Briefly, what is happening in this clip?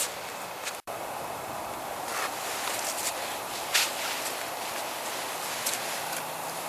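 Wet sticks burning in a StoveTec rocket stove.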